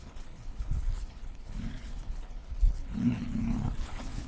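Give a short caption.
American bison bulls fighting.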